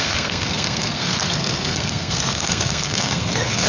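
Soft rustling of grass and dry leaf litter with scattered light crackles, from footsteps and a hand moving through the grass.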